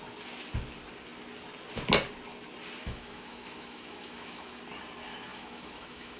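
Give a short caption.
Sharp knocks and clatters of a knife, bone and meat against a cutting board as a pig's head is deboned.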